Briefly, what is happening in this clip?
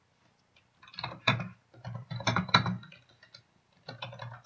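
Typing on a computer keyboard.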